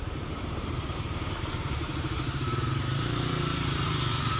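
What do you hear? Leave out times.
Yamaha scooter's engine running steadily at low speed, heard from the rider's seat, with road noise from the dirt lane.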